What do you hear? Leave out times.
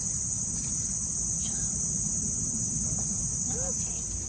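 Steady high-pitched chorus of crickets, an unbroken shrill drone that holds level throughout.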